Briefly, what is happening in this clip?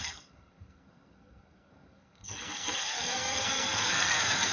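Cordless drill running in bursts while drilling holes into a PVC plastic housing.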